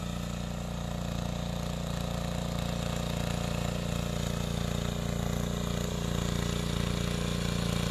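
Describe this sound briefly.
Engine of a 7 hp mini power tiller running under load as its rotary tines churn the soil, a steady, fast chatter.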